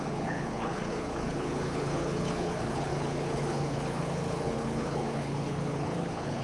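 NYC subway A-train cars standing beside the platform, giving off a loud, steady hum with several held low tones over a wash of noise.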